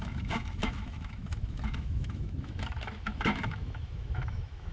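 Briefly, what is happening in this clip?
Steady wind rumble on the microphone.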